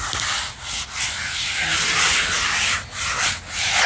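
Cloth wiped back and forth across a chalkboard, erasing chalk: a series of dry rubbing swishes, with the loudest stroke near the end and a brief click about a third of a second in.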